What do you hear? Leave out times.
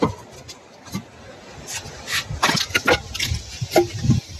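Axe splitting birch firewood on a chopping block: a run of irregular sharp strikes and cracks as the logs split, with split pieces knocking and clattering together.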